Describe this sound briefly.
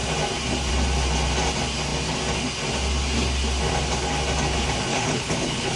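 Original Prusa i3 3D printer at work: its stepper motors and cooling fans run steadily while the print head lays down a layer.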